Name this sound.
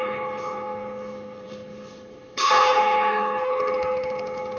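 bell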